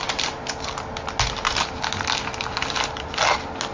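Clear plastic wrapper crinkling and crackling in the hands as a spool of twine is handled and taken out of it. A run of small irregular crackles, with a sharper snap about one and a half seconds in and a longer crinkle near the end.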